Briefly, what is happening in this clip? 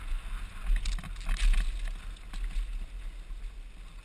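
Wind buffeting an action camera's microphone on a mountain bike ridden fast downhill, over the hiss of tyres on a dry dirt trail. Sharp knocks of the bike hitting bumps come through.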